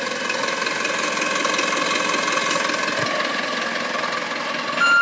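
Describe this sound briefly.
Mitsubishi Fuso box truck's engine idling.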